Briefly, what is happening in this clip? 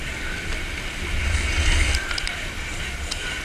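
Snowboard sliding and carving over groomed snow, a steady scraping hiss, with wind buffeting the camera's microphone and a few sharp knocks.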